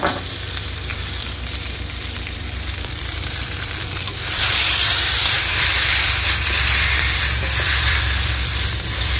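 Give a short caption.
Food frying and sizzling in a HexClad frying pan.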